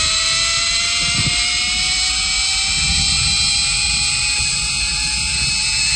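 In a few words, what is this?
motor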